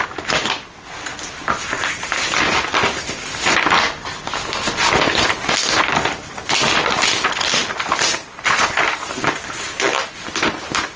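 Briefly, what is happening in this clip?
Magazine pages being turned and rustled in a steady run of irregular crackles, mixed with the rub and creak of leather clothing.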